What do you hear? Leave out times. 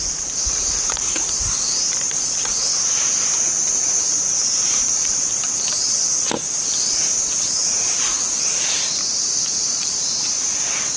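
Steady, pulsing high-pitched chorus of insects.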